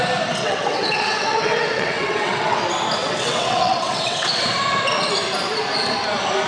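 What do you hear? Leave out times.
Indoor basketball game in a large, echoing gym: indistinct voices of players and spectators calling out over one another, with a basketball bouncing on the hardwood court and a few short, high squeaks.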